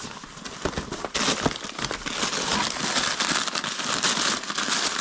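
Papers and books rustling and crinkling as a heavy bag is rummaged through by hand, the handling noise getting busier from about one and a half seconds in.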